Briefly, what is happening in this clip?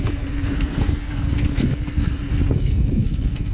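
Wind buffeting the microphone over a steady hum, with scattered clicks and rattles of a wire crab trap as crabs are pulled out of it.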